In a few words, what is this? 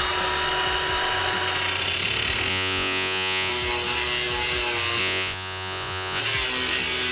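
angle grinder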